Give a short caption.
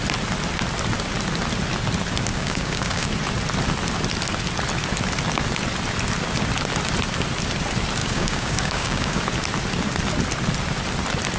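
Steady rain mixed with a crackling fireplace, with scattered sharp pops and ticks.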